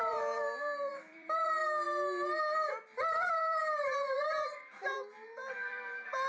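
A dog howling in a string of long, drawn-out, wavering notes, each sliding in pitch and breaking off after a second or two before the next begins.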